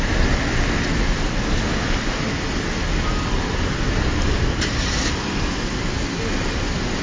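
City street traffic: cars running and idling on a multi-lane road, a steady low rumble, with a short hiss a little past halfway.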